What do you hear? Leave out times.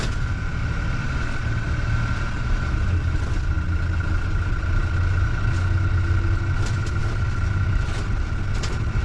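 Blue Bird school bus heard from inside the cabin: the engine runs low and steady.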